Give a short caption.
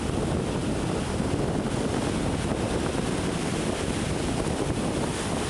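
Ocean surf breaking and washing up the beach, a steady loud rush, with wind buffeting the microphone.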